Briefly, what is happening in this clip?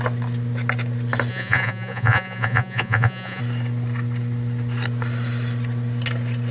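Light clicks and taps of wooden jig strips and a steel C-clamp being handled and set down on a workbench.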